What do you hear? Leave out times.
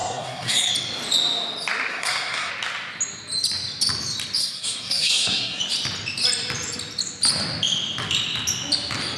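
Basketball being dribbled and bounced on a hardwood gym floor during a game, with players' voices calling out, echoing in a large gymnasium.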